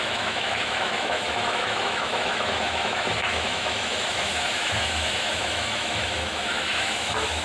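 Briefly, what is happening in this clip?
Puri deep-frying in hot oil in a steel kadai: a steady sizzle.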